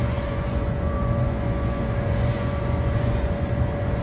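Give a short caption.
Sharper Image DX-2 toy quadcopter's small motors and propellers whirring in flight, a steady high whine over a low rumble.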